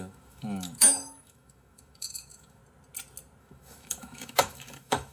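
A tall drinking glass with ice being handled: a sharp ringing clink about a second in, then scattered clicks and knocks of ice and glass, the two loudest near the end.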